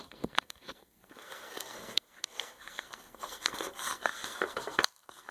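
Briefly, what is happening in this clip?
A mail package being opened by hand: packaging crinkling and tearing, with sharp clicks and rubbing from fingers handling the cell phone close to its microphone.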